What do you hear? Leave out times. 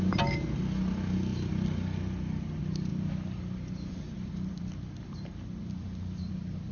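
A steady low engine-like hum that slowly fades away.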